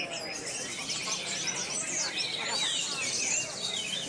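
An orange-headed thrush singing a rapid, varied run of whistles and chirps with quick rising and falling notes, overlapped by other caged songbirds singing at the same time.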